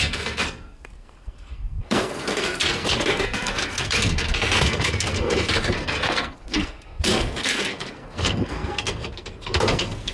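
Scrap metal and appliance parts clanking, banging and scraping as they are pulled out of a pickup truck bed and thrown down, in an irregular run of knocks with two louder bangs, one about a quarter of the way in and one past the middle.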